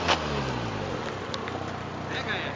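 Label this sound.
car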